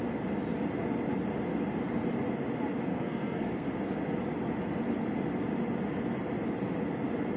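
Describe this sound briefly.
Jet airliner cabin noise in flight, heard from a window seat over the wing: the steady, even noise of the engines and rushing airflow, with a faint steady high tone.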